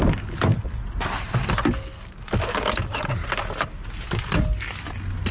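A car door opened and handling noise as sunglasses are taken out of the car: a string of sharp clicks and knocks over a steady low rumble.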